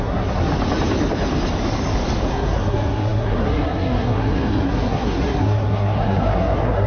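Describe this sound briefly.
Empty autorack freight cars rolling past at close range, their wheels making a steady rumble on the rails.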